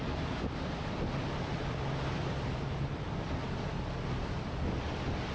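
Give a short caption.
Steady running of a Chao Phraya Express Boat under way: a low engine hum under the rush of water along the hull, with wind buffeting the microphone.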